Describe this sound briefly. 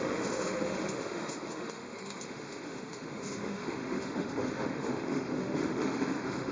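CSX freight train passing close by.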